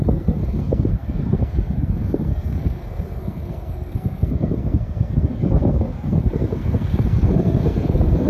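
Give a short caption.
Wind buffeting the microphone in irregular gusts, over the faint, distant sound of a widebody jet airliner's engines as it taxis.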